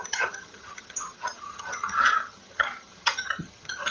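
Irregular light clicks and taps, several a second, some with a faint clinking ring.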